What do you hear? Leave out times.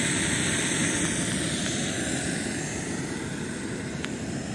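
Portable gas canister stove burning under a pot: a steady rushing noise with a few faint ticks.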